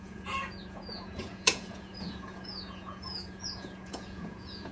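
Birds chirping: a run of short, high chirps falling in pitch, about two a second. A single sharp click comes about one and a half seconds in, over a faint steady hum.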